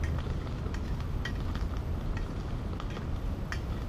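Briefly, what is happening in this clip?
Irregular crackling and sharp clicks from a twig fire burning in a small Firebox hobo stove under a frying pan of potatoes.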